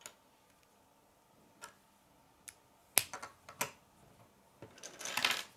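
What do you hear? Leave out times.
K'nex plastic rods and connectors clicking as they are snapped together and set down on a wooden table: scattered sharp clicks.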